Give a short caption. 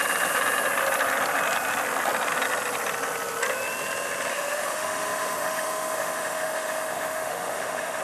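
Turnigy 4260 brushless electric motor and propeller of a model P-47 whining steadily at low throttle as the plane taxis on the ground.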